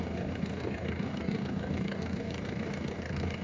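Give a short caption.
Fishing boat's engine running steadily under way: a low, even drone.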